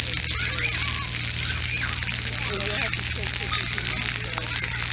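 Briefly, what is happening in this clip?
Scattered, overlapping voices of children and adults at a distance, over a steady hiss of water spraying from splash-pad jets.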